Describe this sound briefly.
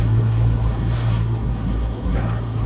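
Amphibious duck tour boat running on the water: a steady low engine drone with water washing along the hull. Passengers' voices can be heard now and then.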